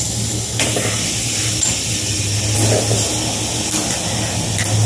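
Several fidget spinners spinning on a tile floor, giving a faint steady whirring hiss. Light clicks come about once a second as each spinner is flicked into spin and set down on the tiles.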